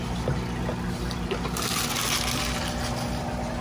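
Water poured from a plastic bowl into a plastic bin, a short splashing hiss about halfway through, over a steady low hum.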